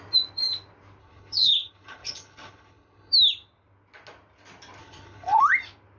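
African grey parrot whistling: a few short high chirps, two sharp falling whistles, and a rising whistle near the end.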